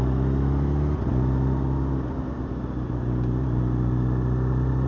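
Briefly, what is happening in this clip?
Yamaha FZ8's inline-four engine pulling through the gears while riding in traffic.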